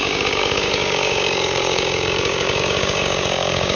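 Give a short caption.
Two-stroke chainsaw engine running steadily, its pitch wavering slightly.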